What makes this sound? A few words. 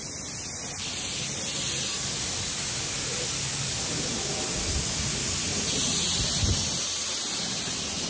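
water spray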